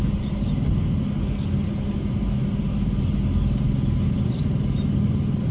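Steady low machine hum with an even background hiss, unchanging throughout.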